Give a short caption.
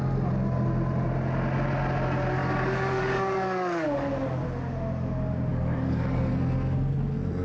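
Race car engine at high revs.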